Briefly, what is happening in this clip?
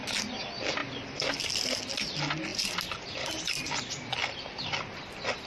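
A person chewing food close to the microphone: irregular wet clicks and crunches.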